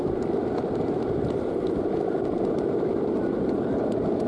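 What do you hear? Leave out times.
Balinese kite hummer (guangan), a taut bamboo bow mounted on a giant bebean kite, droning steadily in the wind with a low, even hum.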